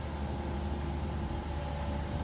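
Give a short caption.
Hitachi ZAXIS 200 hydraulic excavator running steadily as it digs and swings. A few sharp knocks of the bucket and rubble come through.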